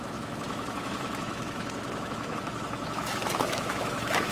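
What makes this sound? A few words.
boat motor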